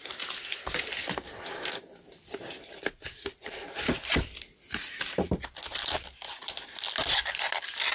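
Hands opening a cardboard trading-card box, a 2019 Obsidian Encased football box: irregular tearing and scraping of cardboard with small handling knocks, getting busier about halfway through. Near the end the foil pack inside crinkles as it is lifted out.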